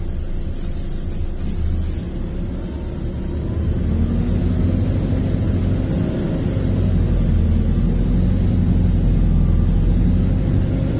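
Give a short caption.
Interior sound of a LiAZ-4292.60 city bus: its diesel engine runs steadily at low revs.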